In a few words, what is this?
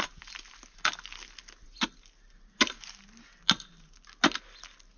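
pickaxe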